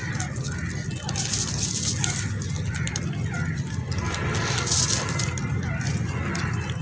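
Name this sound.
straw rustling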